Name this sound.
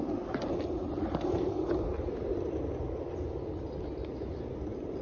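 longboard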